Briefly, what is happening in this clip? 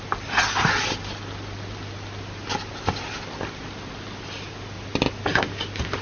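Glossy pages of an album photobook being turned by hand: a few brief paper swishes and light taps and clicks, scattered.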